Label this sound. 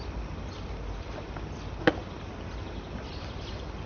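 rope course steps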